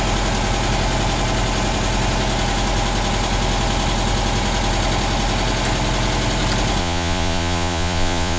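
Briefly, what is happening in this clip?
1962 VW single-cab's air-cooled flat-four engine idling steadily.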